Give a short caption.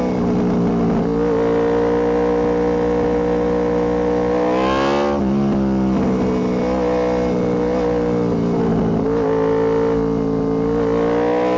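2006 Honda VFR800 Interceptor's V4 engine through a Two Brothers Racing exhaust, revving up and down again and again as the rider accelerates and eases off, with several quick, sharp drops in pitch.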